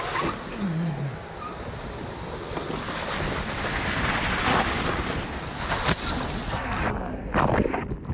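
Rider sliding down a mat racer waterslide on a foam mat: steady rushing of water and wind buffeting the microphone. Near the end it turns into choppy splashing as the rider hits the water.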